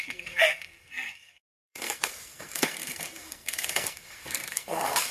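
Scattered light clicks and knocks, with a short stretch of dead silence about one and a half seconds in where the recording cuts.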